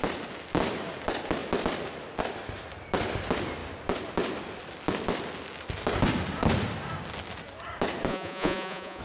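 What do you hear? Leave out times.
Fireworks display: aerial shells bursting one after another in quick, irregular succession, many sharp bangs, some in rapid clusters.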